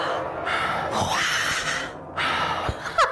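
A person breathing hard after an intense workout: a few loud, breathy exhalations, then a short vocal exclamation with sliding pitch near the end.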